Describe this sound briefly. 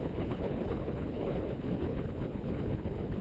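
Husaberg FE 350 four-stroke single-cylinder dirt bike engine running hard under load, its pitch climbing in stepped runs through the gears several times.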